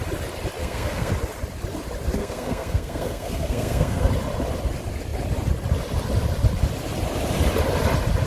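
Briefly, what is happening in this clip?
Small waves washing onto a shallow beach, with wind buffeting the microphone.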